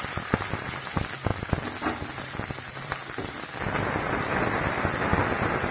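Onions, chillies and curry leaves frying in hot oil with mustard seeds in a kadai: a steady sizzle with sharp crackles and pops. From about four seconds in a metal spatula stirs through the pan and the sizzling grows denser.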